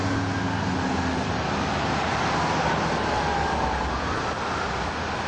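Passing car traffic, engines and tyres, with a fire engine's siren wailing faintly under it as the pumper pulls away, its pitch slowly falling.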